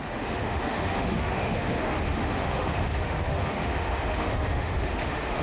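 First-generation diesel multiple unit running on the line, heard from an open window: a steady rumble of wheels on rail and running gear, with a few light clicks near the end.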